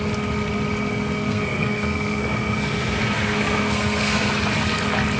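Electric blower fan forcing air into a barrel stove's fire, a steady hum, with the rush of the flames and oil bubbling and frying in a large iron wok.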